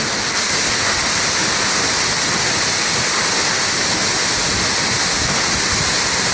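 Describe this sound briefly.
Waterfall pouring down a rock face, heard close to the falling water: a steady, even rush of water and spray.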